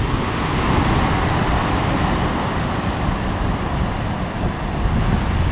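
Wind buffeting the microphone over the wash of surf breaking on a rocky shore, the surf swelling a little in the middle.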